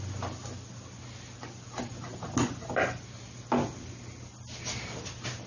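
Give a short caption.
About a dozen irregular light clicks and knocks.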